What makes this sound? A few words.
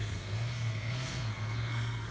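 tractor engine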